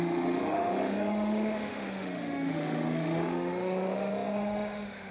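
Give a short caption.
Turbocharged Detroit Diesel 6V-92 two-stroke V6 diesels accelerating under load.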